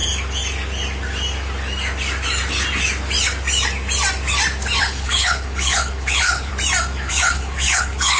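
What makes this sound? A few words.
chicken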